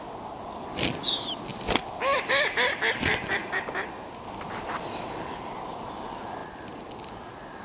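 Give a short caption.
Waterfowl on the lake calling.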